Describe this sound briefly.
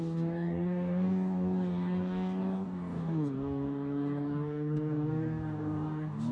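Engines of cars lapping a race track, their revs rising and dipping through shifts and corners.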